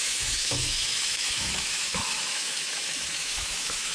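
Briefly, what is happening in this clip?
Steak strips and peppers sizzling on a 22-inch Blackstone flat-top griddle.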